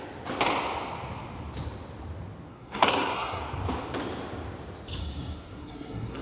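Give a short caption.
Squash rally: the ball is struck by the racquets and smacks off the walls in about seven sharp cracks at an uneven pace, each echoing round the court.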